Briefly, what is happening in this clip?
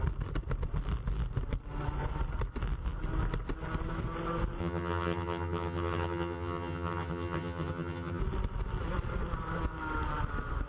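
Racing kart engine heard onboard at race speed, its pitch rising and falling over and over as it revs up and comes back off, under a steady low rumble.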